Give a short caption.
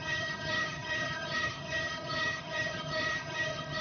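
CNC router spindle milling a wooden block with a high whine.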